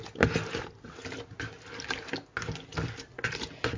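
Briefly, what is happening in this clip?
Spatula stirring a thick mayonnaise dressing with chopped peppers, cucumber and onion in a plastic bowl: wet squelching and scraping in irregular strokes.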